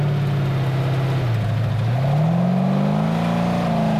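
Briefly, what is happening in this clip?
Engine of a 1000-plus-horsepower all-wheel-drive trophy truck at speed, heard from inside the cab, its pitch swinging up and down as the driver gets on and off the throttle, over a steady rush of wind and dirt noise.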